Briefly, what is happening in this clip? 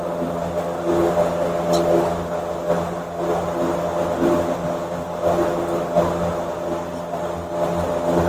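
A steady mechanical hum runs throughout, under scattered sharp metallic clicks and taps as a hook tool works the springs and hardware of the rear parking-brake shoes.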